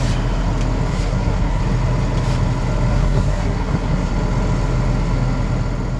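Deutz tractor engine running steadily, a continuous low drone heard from inside the closed cab.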